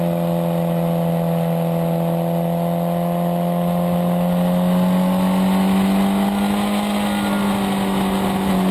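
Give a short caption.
Suzuki GSX-R sport bike's inline-four engine pulling in third gear at mid revs, with wind noise.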